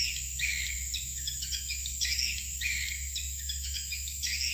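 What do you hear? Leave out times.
Swiftlets twittering in a dense, continuous chorus of short high chirps, over a steady high insect-like whine and a low hum.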